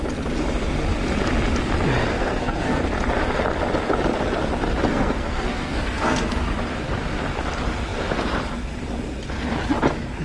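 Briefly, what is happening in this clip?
Wind buffeting the microphone over the rumble of a mountain bike's tyres rolling on dirt, with a few short clicks and rattles from the bike.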